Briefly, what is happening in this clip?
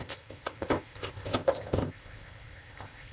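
Heavy diesel earthmoving machinery running.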